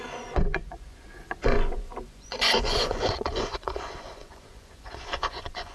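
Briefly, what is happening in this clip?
Hand work at a stopped metal lathe.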